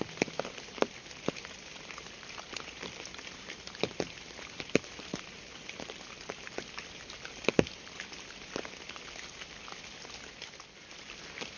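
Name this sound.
rain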